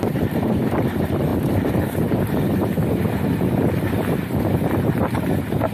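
Mountain bike tyres rolling fast over loose, sandy dirt, with wind blowing hard on the microphone, in a steady loud rush broken by frequent small clicks and knocks from the bike.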